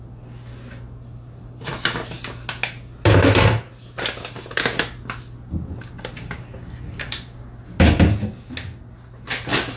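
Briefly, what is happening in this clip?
Kitchen handling noises: irregular knocks, clicks and clatter of bowls, containers and cupboards being handled.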